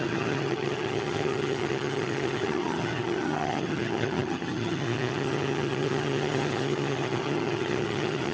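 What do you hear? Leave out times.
Diesel engine of a four-wheel-drive Mack cab-over truck pulling hard up a muddy track, running at a steady pitch that dips and recovers several times.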